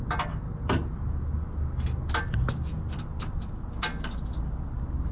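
Sharp metallic clicks and clinks of a wrench working a loose exhaust header bolt on a BMW Z4 tight, coming irregularly a few at a time, over a low steady rumble.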